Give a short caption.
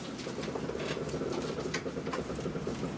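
Kintetsu limited express train heard from inside the passenger car while running: a steady low rumble with scattered sharp clicks from the wheels over the rails.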